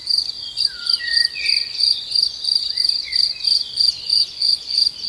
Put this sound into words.
Soundscapes > Nature
Forest clearing during spring #2 with crickets in the foreground + birds in the bg
#0:58 plane overhead